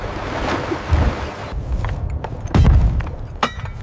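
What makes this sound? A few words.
cannon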